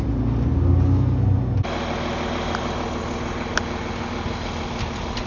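Heavy vehicle engine running, deep and loudest for the first two seconds, then an abrupt change to a steadier engine drone under a wider hiss, with a couple of faint clicks.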